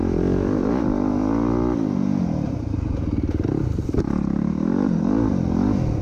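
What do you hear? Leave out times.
Dirt bike engine revving hard and easing off again and again.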